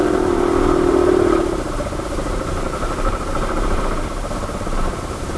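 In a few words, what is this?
motorcycle engine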